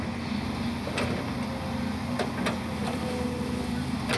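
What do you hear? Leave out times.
Volvo 210 excavator's diesel engine running steadily as the machine works, with scattered knocks and cracks as brush is grabbed and piled.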